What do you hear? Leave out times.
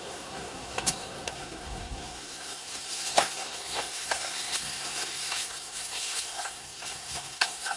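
Food sizzling in a pan on a camp stove, growing slowly louder, with the scattered clicks of a utensil stirring against the pan.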